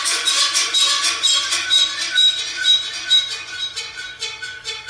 Sound effects > Other mechanisms, engines, machines
Metal spring screech
A spring on a heavy-duty storage trolley dying away. Recorded on an iPhone 12 Pro.